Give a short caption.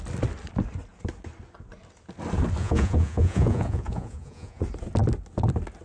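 Handling noise inside a cardboard box: repeated thumps, bumps and rubbing as a child shifts about, knocking the recording phone and their body against the cardboard walls.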